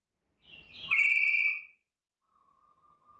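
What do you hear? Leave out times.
Black-capped lory calling in shrill whistles.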